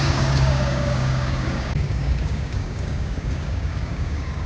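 Car traffic on a town street: an engine hum at the start that dies away about two seconds in, over a steady low rumble.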